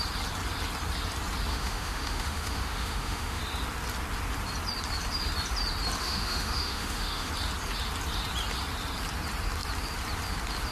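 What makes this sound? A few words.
ambient noise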